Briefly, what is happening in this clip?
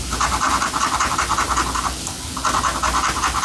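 A coin held on edge scratching the coating off a scratch-off lottery ticket in fast, rasping strokes.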